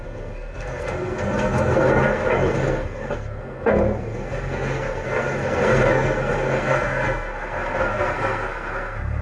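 Front-loader garbage truck's hydraulic packer working a hopper load of recyclables, the truck's diesel engine running with its note rising and falling as the hydraulics work. One sharp clunk about three and a half seconds in.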